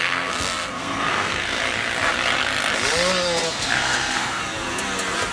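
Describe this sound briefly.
Several off-road dirt bike engines revving, their pitch rising and falling unevenly.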